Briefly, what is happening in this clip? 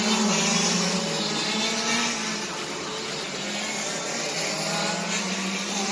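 Several racing kart engines running together at different pitches as karts circulate on the track.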